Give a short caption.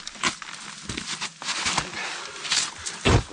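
Footsteps of a hiker in crampons on snowy rock: irregular sharp clicks and scrapes of the metal spikes against stone and snow.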